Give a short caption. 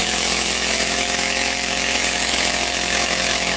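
Engine of a modified garden pulling tractor running loudly and steadily.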